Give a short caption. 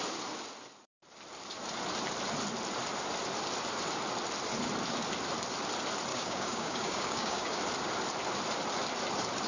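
Heavy rain pouring down steadily.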